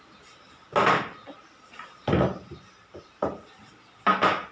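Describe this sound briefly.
Knocks and clatter of a car air-conditioning evaporator and blower housing of black plastic being set down and moved about on a workbench, with a plastic tool case handled beside it: about five separate knocks.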